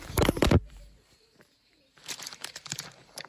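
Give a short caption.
Rustling and clattering handling noise.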